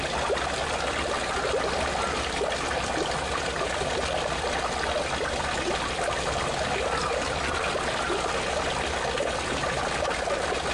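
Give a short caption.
Running water trickling and bubbling steadily, like a small stream or water channel.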